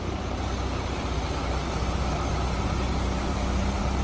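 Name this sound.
truck engine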